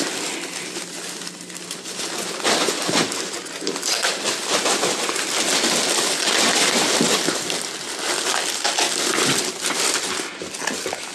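Shredded newspaper packing filler and a thin plastic bag rustling and crinkling as they are handled and pulled out of a cardboard box, in uneven handfuls with sharp crackles.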